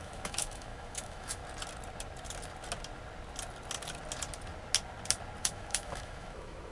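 Nylon cable ties being pulled tight around bundles of wires: a run of small plastic clicks. A few sharper clicks come about two-thirds of the way through, as the tie tails are cut with small cutters.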